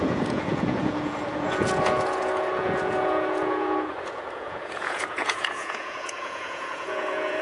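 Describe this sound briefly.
A locomotive air horn sounds a chord of several notes in two long blasts.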